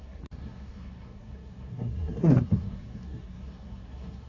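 Hurricane wind and rain noise on an outdoor microphone, steady and low, with one loud buffeting burst about two seconds in that lasts under a second.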